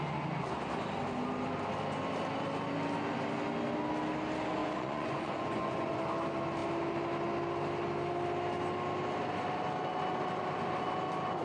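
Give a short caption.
Articulated city bus heard from inside the cabin while under way: engine and driveline running steadily.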